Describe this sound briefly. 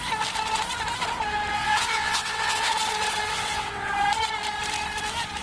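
Radio-controlled speedboat's motor whining at a steady high pitch while the boat runs at speed across the water. The pitch wavers slightly up and down.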